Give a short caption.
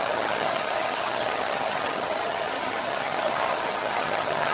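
Vacuum cleaner running steadily: an even rush of air with a steady motor hum.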